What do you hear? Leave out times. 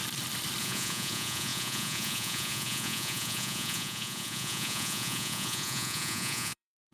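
Whole tilapia sizzling as it fries in hot oil in a nonstick pan: a steady, dense hiss with a few faint clicks.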